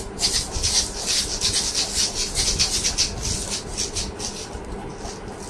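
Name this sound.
candy wrapper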